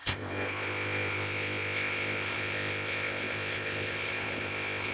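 The bare stator of a Danfoss Maneurop MTZ100 refrigeration compressor motor, switched on through about 120 microfarads of run capacitors, gives a loud steady electrical hum. A pulse beats through it about two and a half times a second while the rotor labours to turn. The motor is struggling and "not happy" with too little capacitor kick.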